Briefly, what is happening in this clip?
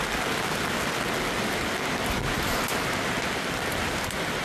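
Storm wind rushing through the trees with rain, a steady noise.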